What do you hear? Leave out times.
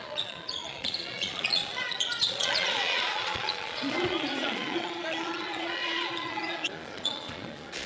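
Live basketball game sound in a gym: crowd and player voices, a basketball bouncing on the hardwood court, and sneakers squeaking on the floor.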